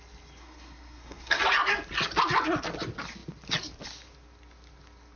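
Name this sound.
puppy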